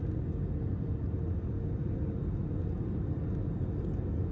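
Steady low rumble of an Airbus A321-231's IAE V2500 engines and rushing airflow, heard inside the cabin from a seat over the wing on final approach, with a faint steady hum above the rumble.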